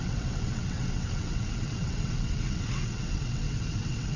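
Metro train running along a station platform, heard from inside the car: a steady low rumble of wheels and running gear with a faint steady whine from the motors.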